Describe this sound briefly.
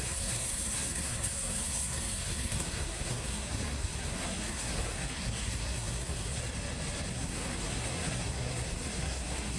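Freight cars of a long train rolling past on a sharp curve: a loud, steady rumble and clatter of wheels on rail, with a faint high squeal from the wheels on the curve.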